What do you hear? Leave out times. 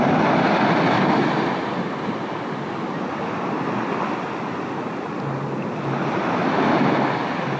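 Small ocean waves breaking and washing up a sandy beach.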